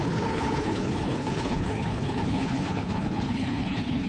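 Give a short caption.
A freight train passing close by: double-stack container well cars rolling over the rails with steady wheel and rail noise.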